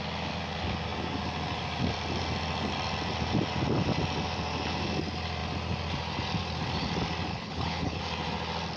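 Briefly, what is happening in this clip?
Diesel engine of a scrap-handling grapple crane running steadily, with a few sharp knocks scattered through.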